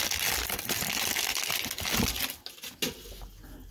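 Foil wrapper of a baseball card pack crinkling and tearing as it is ripped open and peeled off the cards; it stops about two and a half seconds in.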